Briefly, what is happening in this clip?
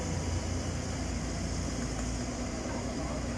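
Diesel engines of a bulldozer and an excavator running steadily, a low continuous drone.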